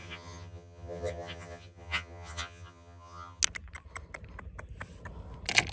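A series of sharp, irregular clicks and knocks, with the loudest one about halfway through and another near the end, over a faint steady high-pitched whine.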